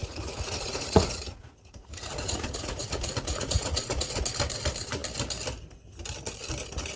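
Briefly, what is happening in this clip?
Metal balloon whisk beating eggs and sugar fast in a glass bowl, the wires rattling against the glass in a rapid, steady beat.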